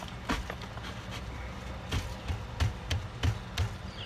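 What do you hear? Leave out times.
Metal hasp and latch hardware on a wooden door being flipped over and fastened by hand.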